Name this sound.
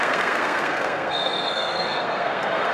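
crowd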